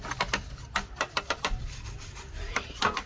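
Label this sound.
baking tin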